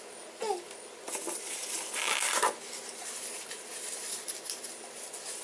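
Tissue paper being pulled and rustled, then crackling in her hands as she wipes her fingers. The rustle is loudest about two to two and a half seconds in and thins to scattered crackles after that.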